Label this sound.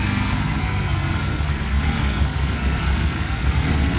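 bulldozer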